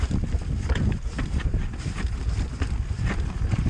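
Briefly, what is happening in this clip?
Wind buffeting the camera microphone while a mountain bike descends a dirt forest trail at speed, with tyres rumbling over the ground and frequent clattering knocks from the bike over bumps and roots.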